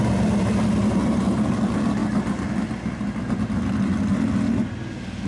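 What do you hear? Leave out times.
Sprint car's V8 engine running laps on a dirt oval, heard from trackside. The engine note repeatedly climbs as the car accelerates and falls back as it eases off.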